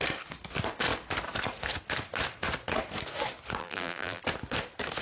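A deck of Romance Angels oracle cards being shuffled by hand: a fast, irregular run of soft card clicks and flicks.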